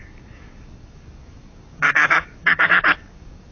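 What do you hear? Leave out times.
Russian Custom Calls single-reed acrylic duck call blown in quacking sequences: several runs of loud, evenly spaced quacks, a few single quacks, and a quicker run of shorter quacks that grows fainter.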